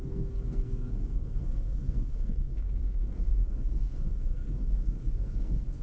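Car driving on a rain-wet road: a steady low rumble of engine and tyre noise.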